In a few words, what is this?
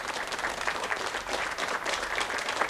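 applause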